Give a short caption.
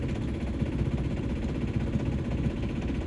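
Shipman 28 sailboat's engine running steadily while motoring, a constant low drone, with a few faint clicks over it.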